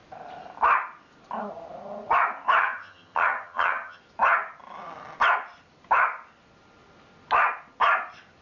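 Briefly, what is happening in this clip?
Yorkshire terrier barking over and over in quick runs of short, sharp barks, with a few longer growly sounds between the runs.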